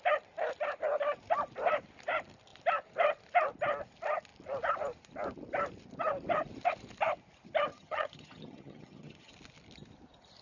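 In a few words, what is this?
dog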